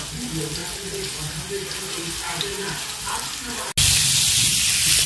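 Breaded chicken pieces deep-frying in oil: a steady sizzle that is softer at first, then jumps suddenly much louder and hissier about three and a half seconds in.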